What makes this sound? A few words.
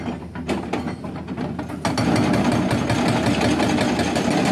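hydraulic breaker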